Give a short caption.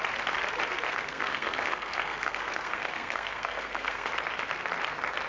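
Studio audience applauding: dense, even clapping at a steady level.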